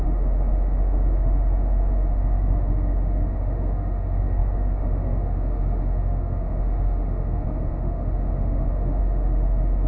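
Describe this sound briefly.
2014 Honda NC750S DCT's parallel-twin engine running on the move, under a steady road and wind rumble on the bike-mounted microphone.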